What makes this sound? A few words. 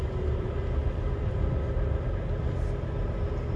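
vehicle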